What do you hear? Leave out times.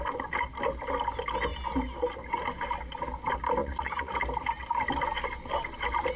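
Water lapping and slapping against a small sailing dinghy's hull as it sails, with a steady low wind rumble on the microphone and scattered small knocks and clicks throughout.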